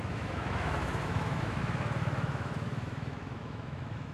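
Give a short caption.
Road traffic: a steady low engine rumble.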